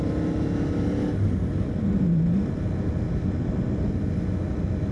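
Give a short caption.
Royal Enfield Continental GT motorcycle engine running at a steady cruise under a low rush of wind.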